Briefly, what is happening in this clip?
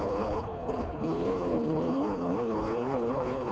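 Yamaha YZ250 two-stroke single-cylinder dirt bike engine under way, revving rapidly up and down with the throttle for most of the time.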